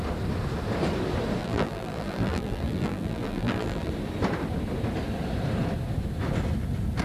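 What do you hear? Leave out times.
Hi-rail truck running along railway track: a steady low rumble with sharp clicks at uneven intervals as its wheels pass over the rail joints.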